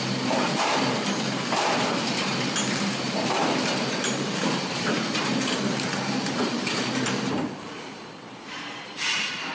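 Horizontal flow packing machine (flow wrapper) running, a steady mechanical noise with a sharp clack about once a second from its cycling mechanism. The noise drops noticeably about seven seconds in.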